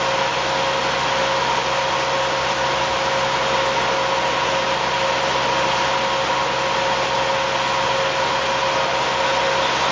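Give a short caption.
A steady mechanical hum, like machinery running.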